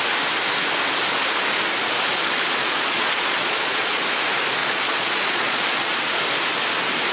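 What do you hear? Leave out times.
Mountain waterfall cascading over rocks: a steady, full rush of water.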